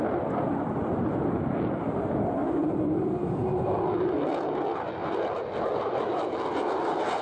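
Lockheed Martin F-35 Lightning II fighter jet's single Pratt & Whitney F135 engine, heard as loud, steady jet noise during a display pass. A crackle runs through the second half.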